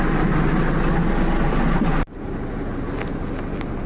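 Steady engine rumble and cabin noise inside a coach bus. It drops suddenly to a quieter level about two seconds in.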